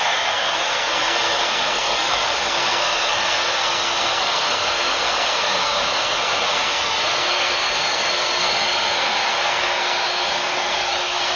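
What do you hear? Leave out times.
Router spindle of a Warthog CNC lathe running at speed.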